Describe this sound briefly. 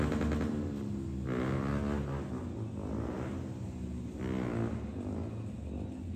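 Motorcycle engines revving in about four surges over a steady low engine rumble.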